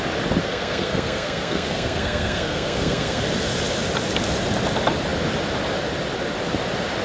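Gusty wind buffeting the microphone over steady surf, with waves breaking against the concrete breakwater blocks and throwing up spray.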